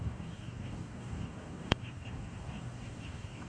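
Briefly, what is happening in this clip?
Baby ducks peeping.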